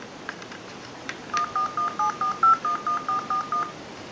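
Handheld DTMF tone dialer held to a candlestick telephone's transmitter, sending a quick string of about a dozen short touch-tone beeps, roughly five a second, to dial a number. A few faint clicks come before the tones.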